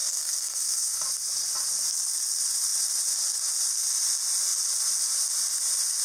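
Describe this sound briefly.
Potato cubes sizzling in hot oil and masala in a kadai.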